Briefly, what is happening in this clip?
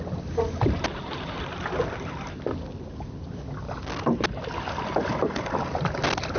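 Water lapping against the hull of a small drifting boat, with scattered sharp clicks and knocks.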